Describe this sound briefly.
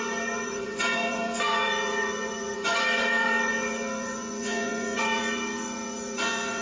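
Church tower bells pealing: several bells struck at uneven intervals, about seven strokes in all.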